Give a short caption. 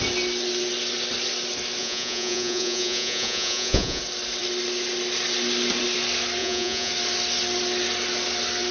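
KitchenAid multicooker's stir tower running with a steady motor hum as its paddle sweeps diced onion, meat and green pepper through hot oil, which sizzles throughout. A few sharp knocks come through.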